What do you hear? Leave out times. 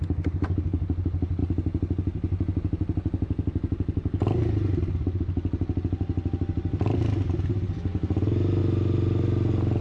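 2022 Honda CB300R's single-cylinder engine through a Two Bros Hurricane slip-on exhaust, heard onboard.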